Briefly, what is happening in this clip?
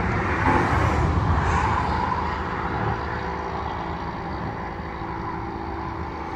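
Steady rumble of car and road noise from driving on a highway.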